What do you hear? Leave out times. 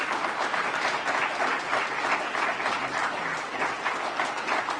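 Audience applauding steadily, a dense, even patter of many hands clapping.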